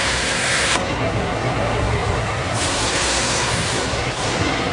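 Pneumatic applicator gun hissing in two bursts, one about a second long at the start and another a little past the middle, over a steady low industrial hum.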